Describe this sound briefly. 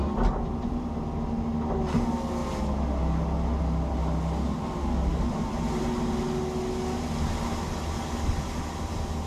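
Komatsu PC160 excavator's diesel engine and hydraulics running steadily, heard from inside the cab, their whine rising and falling as the boom and ditch bucket dig and lift wet weeds and silt. A few sharp clanks.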